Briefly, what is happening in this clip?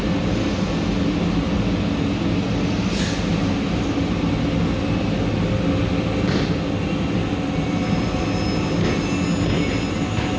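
Steady mechanical hum with several held low tones inside an enclosed Ferris wheel gondola.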